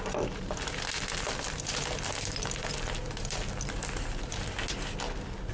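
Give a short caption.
Chunks of yellow-dyed gym chalk crushed and crumbled between bare hands: continuous crunching and crackling, with many sharp snaps as pieces break apart.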